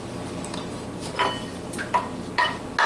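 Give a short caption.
Kitchen utensils clinking and knocking against a mixing bowl of muffin batter.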